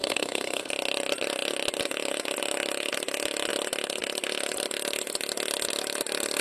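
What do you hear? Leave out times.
Small petrol engine of a homemade helicopter running steadily, driving its overhead rotor.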